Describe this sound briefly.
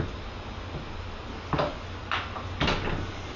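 Sharp metal clicks and light knocks, about seven at irregular intervals, as a Fairbanks power hammer cross head casting is shifted and set in place on a Dake arbor press table under the ram. A faint steady low hum runs underneath.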